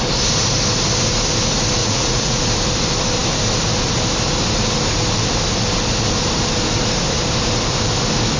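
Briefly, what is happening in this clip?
Steady rushing machine-room noise of an E 94 electric locomotive running.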